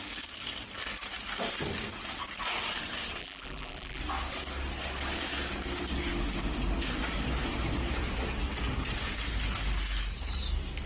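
Plastic fish-transport bag crinkling and rustling, with water sloshing, as a small albino silver arowana is let out of it into the aquarium. A low rumble runs underneath and grows heavier in the second half.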